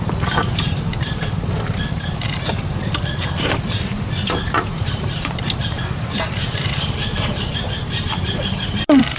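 Insects calling in a steady, evenly pulsing rhythm over a low steady rumble, with scattered light clicks and knocks.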